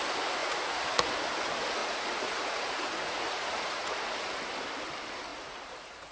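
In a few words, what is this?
stream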